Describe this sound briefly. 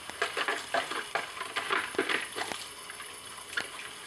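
Bernese mountain dog splashing at the water in a plastic paddling pool with its paws and snout.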